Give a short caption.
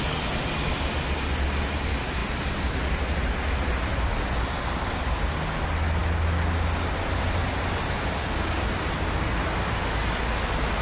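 Steady road traffic noise: cars passing on a busy multi-lane road, an even wash of tyre and engine noise with a low rumble.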